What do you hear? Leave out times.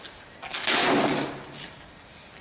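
Long poles striking windshield glass sheets lying on the ground, each blow a sharp crack and crunch of the glass.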